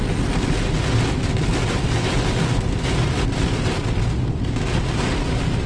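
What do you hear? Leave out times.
Heavy rain hitting a car's roof and windscreen, heard from inside the moving car, over a steady low hum of engine and tyres.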